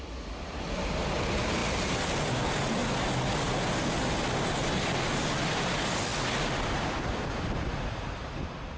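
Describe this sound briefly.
Tohoku Shinkansen train passing non-stop through a station at high speed.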